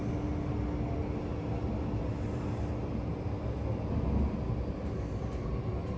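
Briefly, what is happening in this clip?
MTR Tsuen Wan Line M-train running, heard from inside the car: a steady rumble of wheels and car body under a howl of several steady tones from the traction equipment.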